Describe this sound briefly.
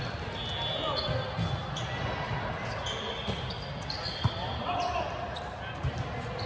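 Volleyball rally on a hard indoor court in an echoing gym: sharp hand-on-ball contacts.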